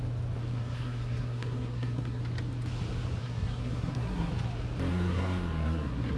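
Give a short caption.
Small 49cc scooter engine running steadily at road speed, with wind and road noise.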